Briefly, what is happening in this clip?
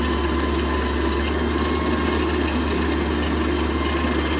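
Diesel engines of an excavator and a small tractor running steadily while soil is loaded into the tractor's trolley.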